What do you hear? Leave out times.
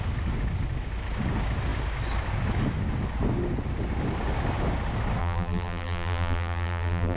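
Steady wind rumble on the microphone of a roof-mounted GoPro, mixed with the running and road noise of the car transporter truck that carries it.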